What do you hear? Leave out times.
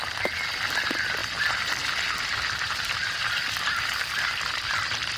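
Hot oil sizzling and crackling as a small crocodile deep-fries in a wok.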